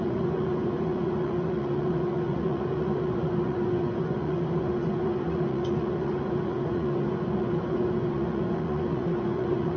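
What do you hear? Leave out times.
Wood lathe motor running with a steady hum.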